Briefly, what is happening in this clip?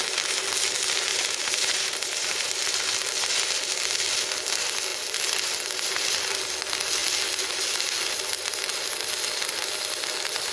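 Stick (shielded metal arc) welding with a 2.5 mm rutile electrode on 4 mm steel, powered by a Ruris AS140MMA inverter: the arc crackles and sizzles steadily through one unbroken bead, with a steady hum underneath.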